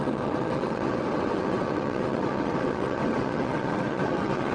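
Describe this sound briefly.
Ultralight aircraft engine and propeller running steadily in flight, heard from inside the cockpit as a constant drone of several tones over rushing air noise. The sound dips briefly.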